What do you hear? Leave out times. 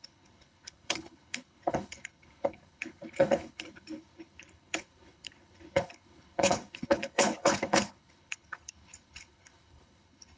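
Small plastic and metal clicks and rattles from a toy train engine's chassis, wheels and coupling rods being handled while it is taken apart.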